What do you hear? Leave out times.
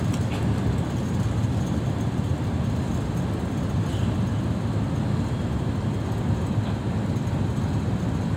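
Steady, deep road and engine rumble inside a vehicle travelling at motorway speed: tyre noise and the drivetrain heard through the cabin.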